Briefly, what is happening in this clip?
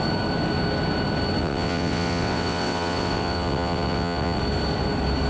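Diesel locomotive running.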